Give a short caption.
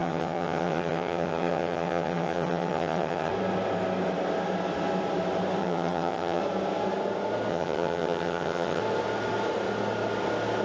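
The engines of a 900 hp rigid inflatable boat running at speed: a steady drone whose pitch wavers slightly, over the rush of the churning wake and wind.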